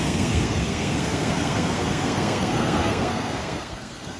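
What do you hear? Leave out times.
Small sea waves breaking and washing up a sandy beach.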